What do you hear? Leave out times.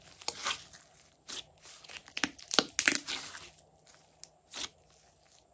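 Glossy slime squished and pressed by hand.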